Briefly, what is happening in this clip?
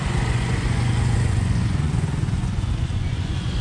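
A vehicle engine running steadily with a low, fast-pulsing rumble while travelling, with road and wind noise over it.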